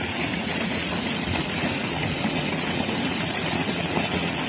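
Steady rush of running water from an infinity pool, water spilling over the edge and through the overflow gutter.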